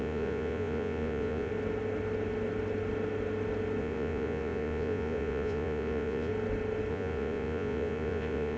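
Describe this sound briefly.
Electric potter's wheel running with a steady hum.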